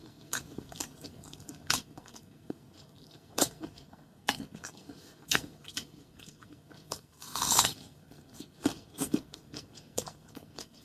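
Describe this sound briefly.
A person chewing and crunching a mouthful of food.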